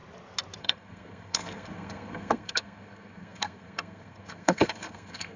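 Black slotted serving spoon clicking and scraping against a stainless steel bowl and a white casserole dish as cooked vegetables are spooned in and drop into the dish. The taps are scattered and sharp, with a quick cluster of them a little before the end, over a low steady hum.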